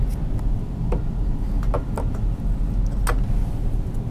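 A handful of light clicks and taps as a small plastic flux bottle and a soldering iron are handled on a workbench, the sharpest about three seconds in, over a low steady hum.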